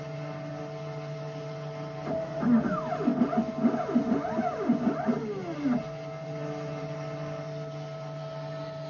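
The DIY CNC router's 500-watt spindle runs with a steady hum while it cuts into insulation foam. From about two to about five and a half seconds in, the stepper motors whine in quickly rising and falling pitches as the gantry moves.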